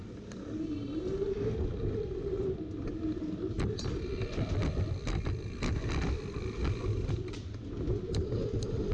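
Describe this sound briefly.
Mountain bike ridden over concrete and wooden ladder bridges and slatted features: a steady tyre rumble with a whirring that rises and falls with speed, and repeated knocks and clatter as the wheels hit the wooden boards.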